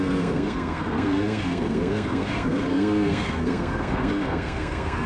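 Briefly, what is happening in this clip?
Yamaha 250 two-stroke dirt bike engine under way, its pitch rising and falling over and over as the rider works the throttle and shifts.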